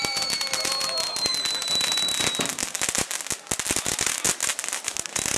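Hand-held firework fountains and firecrackers crackling and popping in a dense, irregular stream over a hissing spray of sparks, thinning out near the end. A faint high whistle slides slowly down and fades about halfway through.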